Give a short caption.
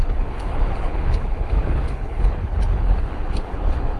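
A motorcycle riding through city traffic, heard from a camera mounted on the rider: heavy wind rumble on the microphone over engine and road noise.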